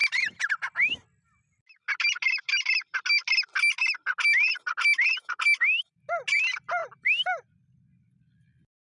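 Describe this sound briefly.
Grey francolin (teetar) calling loudly.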